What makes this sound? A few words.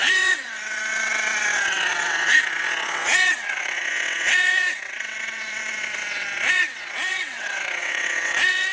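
nitro RC engine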